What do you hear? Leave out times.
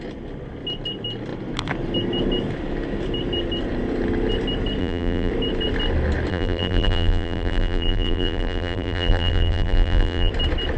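Responding emergency vehicle.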